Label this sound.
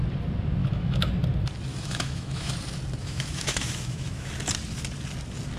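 plastic wrap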